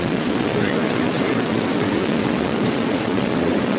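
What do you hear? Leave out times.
Steady rushing noise of fast river current around the boat, mixed with wind buffeting the microphone.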